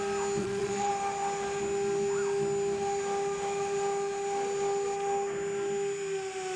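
Changsheng spindles of a six-head CNC router whining steadily at high speed while engraving into a wood board, with a hiss of cutting under the whine. Near the end the whine starts falling in pitch as the spindles slow down.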